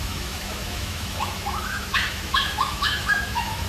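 An animal giving about ten short, high, rising squeaks or yelps in quick succession, starting about one and a half seconds in.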